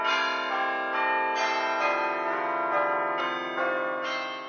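Church bells pealing, several bells struck one after another with their ringing overlapping, fading out near the end.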